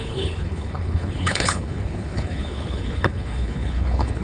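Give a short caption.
Busy street background of traffic: a steady low rumble, broken by a few sharp clicks and clatters.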